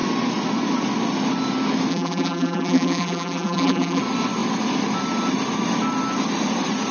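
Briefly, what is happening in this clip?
Diesel engines of a dump truck and a wheel loader running steadily.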